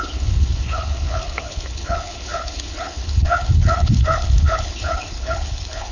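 An animal calling in a quick, even series of short two-toned notes, about three a second, stopping about six seconds in. Low rumbling noise runs beneath the calls and swells about three and a half seconds in.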